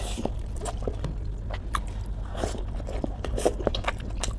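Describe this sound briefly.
Pani puri being eaten: the crisp, hollow puri shells are bitten and chewed, making irregular crunching and chewing sounds. A steady low hum runs underneath.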